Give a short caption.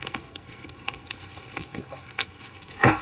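Tarot cards being handled on a tabletop: scattered light clicks and taps.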